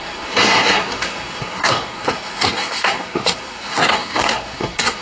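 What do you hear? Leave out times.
Digging into a basement floor by hand: a long-handled digging tool strikes and scrapes into dirt and rubble in a string of irregular sharp hits, about ten in all.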